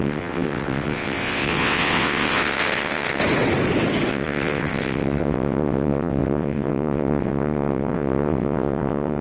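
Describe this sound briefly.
Small Caribbean waves lapping and washing over the sandy shore.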